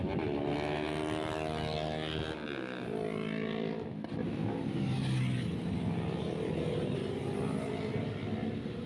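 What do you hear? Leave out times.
Motorcycle engines revved hard as bikes ride past one after another, the pitch climbing and falling with each rev and pass, several times over.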